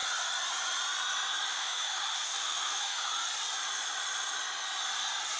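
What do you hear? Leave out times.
MTM PF22 foam cannon on a pressure washer spraying snow foam: a short test burst.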